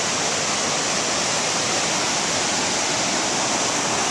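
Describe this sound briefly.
Waterfall cascading over rock ledges: loud, steady rushing of white water.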